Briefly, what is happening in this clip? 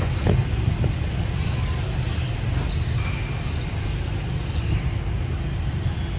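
Outdoor ambience.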